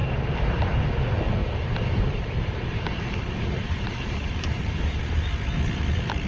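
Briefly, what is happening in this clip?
Steady wind buffeting on an action camera's microphone from a bicycle riding at about 13 to 16 mph, mixed with tyre noise on asphalt, deep and rumbling, with a few faint ticks.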